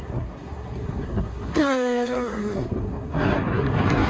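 Strong wind buffeting the phone's microphone, with a stronger gust near the end. About two seconds in, a person's voice holds one slowly falling note for about a second.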